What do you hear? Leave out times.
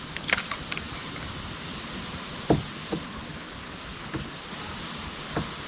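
A few soft knocks and taps against a kayak hull over a faint steady hiss.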